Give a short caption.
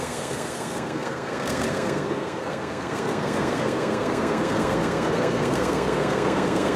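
Challenger tractor's diesel engine running steadily.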